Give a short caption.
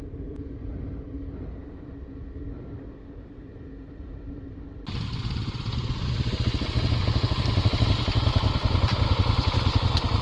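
Off-road vehicle engine running steadily under way with a low drone.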